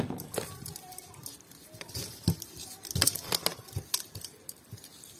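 A string of irregular clicks and knocks with rustling, as of things being handled.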